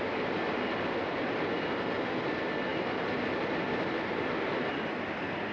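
48-head rotary plastic bottle filling and sealing machine running at speed: a steady, even mechanical rush of noise with a faint, high, steady tone over it.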